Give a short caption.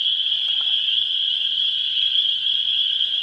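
Springtime frog chorus from a swamp.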